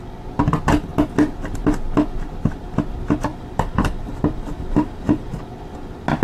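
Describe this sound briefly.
Long Phillips screwdriver turning screws out of the plastic casing of an Omron nebulizer compressor: quick runs of small clicks and ticks as the bit works in the screw head, with a few louder knocks spread through.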